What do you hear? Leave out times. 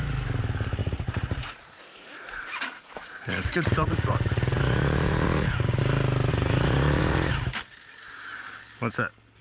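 Off-road dirt bike engine running close by, revving up and down on a rough forest trail.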